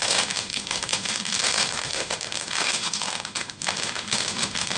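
Thin plastic zip-lock bag of diamond-painting beads crinkling in a rapid run of crackles as it is handled and pulled open by hand.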